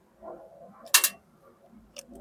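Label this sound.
impact driver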